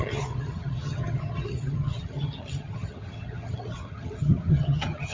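A cloth pad rubbing and wiping finish onto a bare wooden tabletop in quick, repeated scratchy strokes. A dull thump comes about two-thirds of the way through.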